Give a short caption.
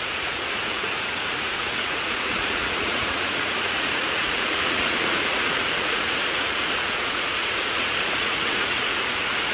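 Shallow seawater washing and rippling over sand at the sea's edge, a steady watery rush with no breaks.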